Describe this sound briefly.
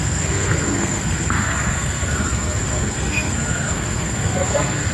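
Evening outdoor ambience: a steady high-pitched drone of insects, with scattered short bird chirps and a low steady rumble underneath.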